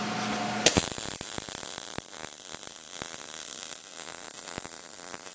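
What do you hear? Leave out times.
MIG welder arc crackling on galvanized 14-gauge sheet steel, .030 ER70S-6 wire under C-25 gas.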